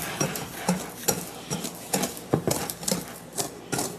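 Wire balloon whisk mixing dry flour in a glass mixing bowl, its wires clicking against the glass about two to three times a second as it stirs.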